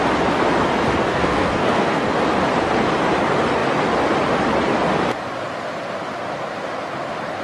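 Steady loud rushing noise with no distinct events, like wind through foliage or moving water. It drops abruptly to a quieter rush about five seconds in.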